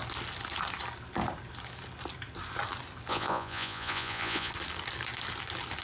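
A hand mixing thick, coarsely ground moong dal batter in a plastic bowl: many small, irregular sticky clicks and crackles, with two sharper knocks about one and three seconds in.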